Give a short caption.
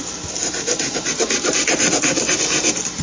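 Kitchen knife sawing and scraping through a cutlassfish along its bones on a plastic cutting board, with frequent small taps and clicks of the blade.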